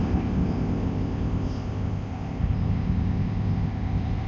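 Steady low background rumble, with a steady hum that comes in about two seconds in and stops near the end.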